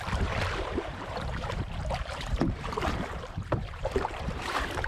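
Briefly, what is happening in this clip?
Kayak paddles dipping and splashing in the water.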